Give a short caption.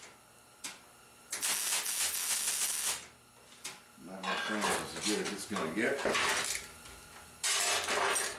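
Steel locking clamps and steel pieces clanking and clattering against a steel welding table, in clusters of sharp knocks.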